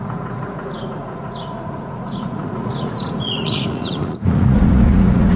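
Small birds chirping outdoors: short high chirps about every half second, then a quicker run of chirps. The sound cuts off suddenly near the end and gives way to a steady low hum.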